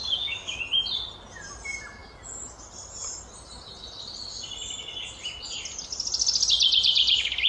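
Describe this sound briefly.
Wild birds chirping and calling.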